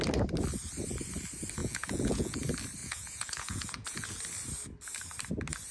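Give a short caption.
Aerosol can of clear lacquer spraying in long hisses, broken by several brief pauses, with wind buffeting the microphone.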